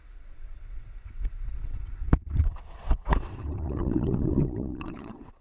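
Cliff jump into a river heard on a GoPro action camera: wind buffets the microphone during the fall, then a loud splash into the water about two and a half seconds in. Muffled underwater bubbling and churning follow and cut off suddenly near the end.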